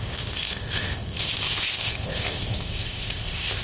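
Battery-powered two-gallon garden sprayer's wand hissing as it sprays liquid down into a palm's crown, with the fronds rustling. The hiss swells to its loudest a little under two seconds in.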